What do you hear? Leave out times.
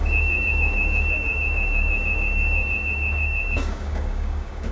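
A steady low rumble of a train.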